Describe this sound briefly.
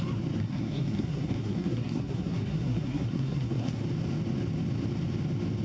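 Cabin noise of a Boeing 777-300ER in flight, heard from a window seat: its GE90 engines and the airflow make a steady low rumble with a faint hum above it.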